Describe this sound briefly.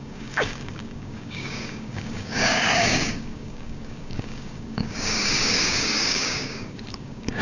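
A man breathing close to the microphone in short breaths and sighs.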